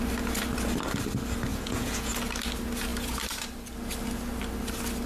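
Bundles of chipboard gift tags tied with twine being handled on a table: light taps, clicks and paper rustles as they are picked up and moved, the sharpest about a second in and again about three and a half seconds in, over a steady faint hum.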